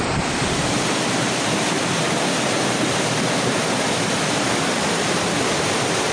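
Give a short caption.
Muddy floodwater rushing down a street in a fast torrent.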